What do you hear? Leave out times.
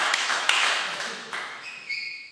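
A table tennis rally.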